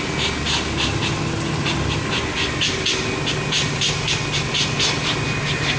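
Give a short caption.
A black marker drawing on paper: short, irregular scratchy strokes, faint.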